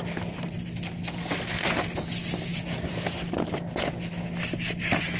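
Rustling paper and card with scattered sharp taps and knocks as a vinyl LP in its paper inner sleeve is worked out of a tight record jacket. The sharpest knocks come about two seconds in and again about four seconds in, over a faint steady hum.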